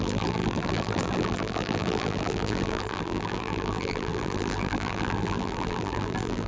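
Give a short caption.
Diesel engines of earthmoving machinery running steadily.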